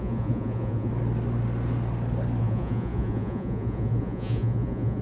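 R-22 rooftop air-conditioning unit running with a steady low hum while it is topped up with refrigerant: its pressures are low from a shortage of charge. A brief hiss about four and a half seconds in.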